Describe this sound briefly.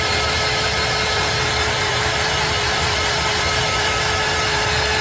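Handheld heat gun running steadily, its fan blowing with a constant whine at one pitch, as it dries a layer of chalk paste.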